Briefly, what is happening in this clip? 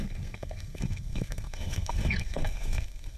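Underwater sound as picked up by a camera.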